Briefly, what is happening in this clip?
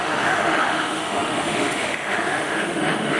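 Handheld kitchen blowtorch flame burning with a loud, steady hiss as it sears spicy braised pig tails.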